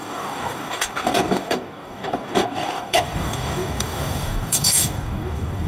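Small metal items clinking and knocking as they are handled: a few separate sharp clicks, with the loudest group of clinks near the end.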